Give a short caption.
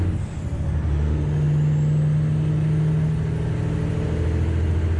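Freightliner Classic XL diesel with straight pipes running hard under load.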